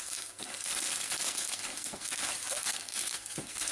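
Gift-wrapping paper being torn and crumpled by hand as a large present is unwrapped: a run of uneven rustles and rips.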